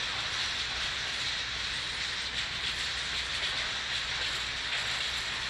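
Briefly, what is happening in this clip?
Norfolk Southern freight train's gondola cars rolling past, steel wheels running on the rails with a steady high hiss. Scattered knocks from the wheels.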